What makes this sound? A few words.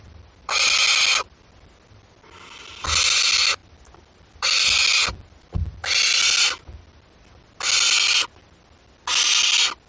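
barn owl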